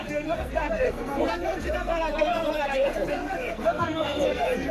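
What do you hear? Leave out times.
Several men's voices talking and calling over one another in a busy, continuous chatter.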